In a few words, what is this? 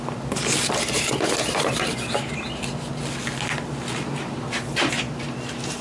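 paper handling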